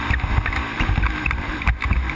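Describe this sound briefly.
ATV engine running under way, its pitch climbing and dropping again several times as the throttle opens and eases, over a heavy low rumble from the ride.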